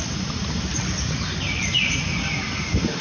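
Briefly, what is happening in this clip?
Outdoor ambience with birds giving short falling chirps several times over a steady high hiss, plus two sharp clicks.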